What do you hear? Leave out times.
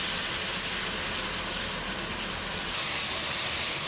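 Pieces of meat frying and being stirred in a stainless steel frying pan.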